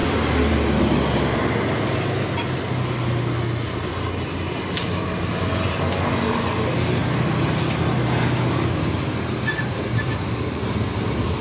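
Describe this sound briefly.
Oxy-acetylene cutting torch hissing steadily as it cuts through the steel shell of a motorcycle muffler.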